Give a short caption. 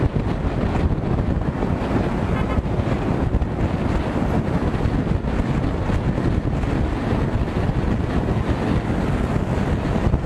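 Steady wind rushing and buffeting over the microphone of a camera on a moving motorcycle, with road and vehicle rumble underneath.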